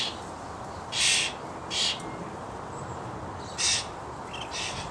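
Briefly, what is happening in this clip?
Common starlings calling at a feeder.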